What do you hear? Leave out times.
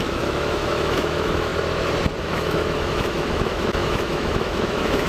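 Steady vehicle noise while riding in road traffic: an engine running under an even rushing haze, with no sharp changes.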